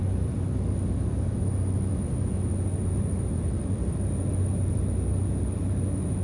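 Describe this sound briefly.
Cabin noise of a small high-wing propeller aircraft during its takeoff roll and climb-out.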